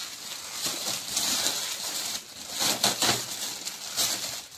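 Gift-wrapping paper being torn and rustled by hand in short bursts as a present is unwrapped.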